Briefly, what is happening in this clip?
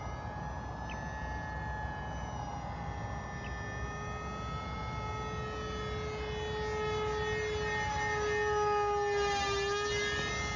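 Electric brushless motor and pusher propeller of a 3D-printed RC ICON A5 model plane in flight: a steady whine with overtones.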